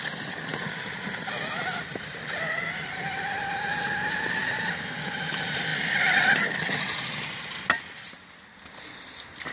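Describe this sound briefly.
Traxxas Slash 4x4 electric RC truck on oversized 1/5-scale monster truck tires driving on pavement. Its motor whine rises and falls in pitch as it speeds up and slows, over a steady rumble from the tires.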